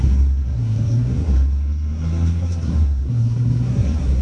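Scania N94UB single-deck bus's diesel engine running under way, heard from inside the passenger saloon as a low drone that shifts slightly in pitch a few times.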